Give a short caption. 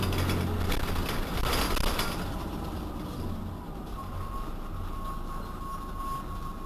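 Irisbus Citelis 12 city bus running, its engine giving a steady low hum.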